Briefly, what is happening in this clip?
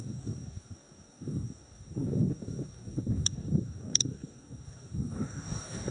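A few short, sharp high clicks from a handheld SOEKS dosimeter held over the ground, set against louder irregular low rumbling and thudding close to the microphone.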